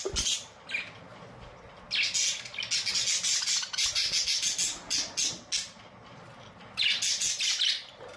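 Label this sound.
budgie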